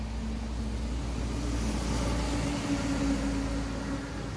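A large road vehicle, a truck or bus, passing on the wet road: its engine hum and tyre hiss swell to a peak in the middle and fade again.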